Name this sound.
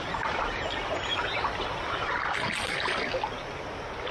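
water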